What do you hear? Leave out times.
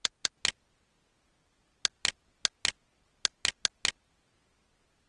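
Computer mouse button clicking: sharp clicks in quick pairs and short runs, about a dozen and a half in all, over a faint steady hiss.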